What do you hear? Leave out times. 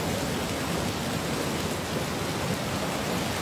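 A muddy flash flood surging down a gravel channel, carrying rocks and debris. The water makes a steady, loud rush.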